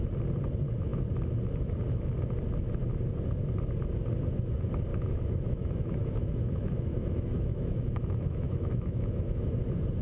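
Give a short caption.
Opel Vectra A 1.8i's four-cylinder engine running flat out at a steady speed of just under 5,000 rpm, at about 200 km/h top speed, mixed with road and wind noise, heard from inside the cabin. The sound is steady and does not rise or fall.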